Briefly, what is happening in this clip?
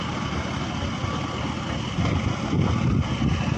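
Shibaura SD 2200 tractor's diesel engine running steadily as the tractor moves on steel cage wheels.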